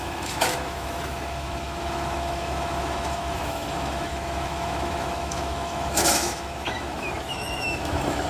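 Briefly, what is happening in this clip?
Furukawa mini excavator's diesel engine running under load as the bucket digs into soil.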